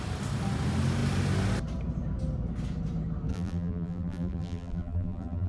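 Road vehicle running with a steady low rumble. A loud hiss covers the first two seconds and cuts off abruptly, and faint short scuffs and clicks sound over the rumble.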